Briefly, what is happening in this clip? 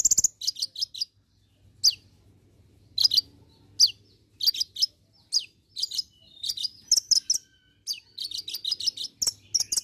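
Copper-throated sunbird (kolibri ninja) singing a fast, varied stream of high twittering trills and chirps, broken by short pauses.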